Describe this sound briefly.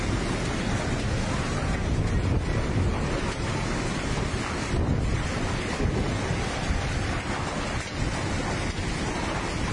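Storm wind and heavy rain: a loud, steady rush of noise with gusts buffeting the microphone.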